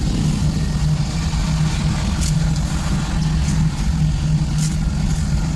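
Engine of a small open-sided passenger vehicle running steadily on the move, heard from inside the cabin as an even low hum with road rumble.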